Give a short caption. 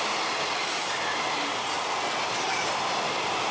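JR Freight EF65 electric locomotive (EF65-2085) passing at speed with a long container freight train.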